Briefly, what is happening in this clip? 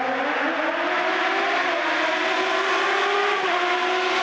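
An engine revving, its pitch climbing and dipping slowly several times.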